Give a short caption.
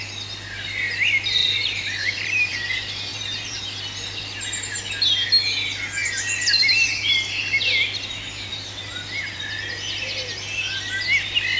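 Birds chirping and singing, many short calls overlapping throughout, over a steady low hum.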